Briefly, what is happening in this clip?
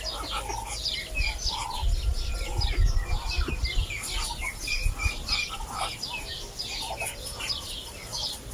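Ducks and ducklings calling: many quick, short, high calls, a few lower calls, and wings flapping.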